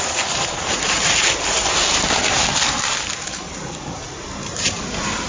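Disposable nappies rustling and crinkling as a hand handles them, a dense run of small crackles that dies down about halfway, with a single sharp click near the end.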